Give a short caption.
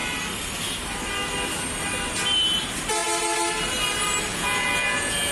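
Many vehicle horns honking over one another in gridlocked city traffic, over a steady rumble of traffic.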